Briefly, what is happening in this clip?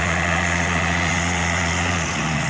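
Diesel engine of a Randon RK 430B dump truck running steadily while its bed tips up to dump a load of earth.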